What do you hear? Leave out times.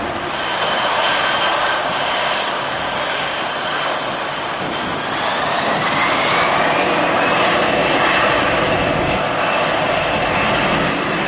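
Airbus A320-111 jet engines (CFM56 turbofans) running at low thrust while the airliner taxis, a steady rushing noise with a high whine.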